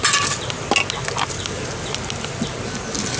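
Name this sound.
plastic packet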